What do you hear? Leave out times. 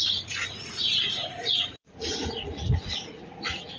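Small birds chirping busily, many short high chirps in quick succession over a low steady hum.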